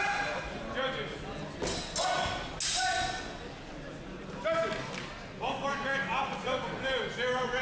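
Swords striking in a fencing exchange: a few sharp clashes in the first three seconds, one ringing on briefly, with voices shouting in a large echoing hall.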